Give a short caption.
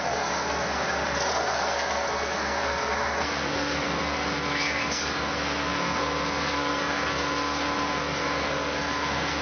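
Concrete batch plant machinery and a truck mixer running steadily: a low engine-like hum with steady whining tones over a hiss.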